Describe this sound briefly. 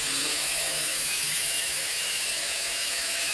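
J Perkins Twister toy quadcopter's four small electric motors and propellers whirring in flight, a steady high-pitched buzz whose pitch wavers slightly as the throttle changes.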